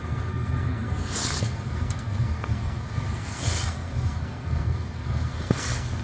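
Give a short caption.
Metra Rock Island commuter train running, heard from inside the passenger car: a steady low rumble with a faint steady high whine, and a few short sharp sounds now and then.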